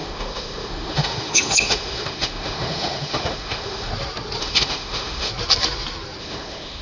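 Infant macaque giving short, high-pitched squeaks: two close together about one and a half seconds in, then fainter ones about three and four seconds later.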